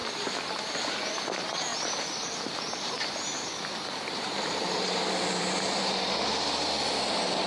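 Street traffic on a cobbled square: a motor vehicle approaching, its engine hum and tyre noise swelling steadily over the last few seconds. Before that come light footsteps and a few short high chirps.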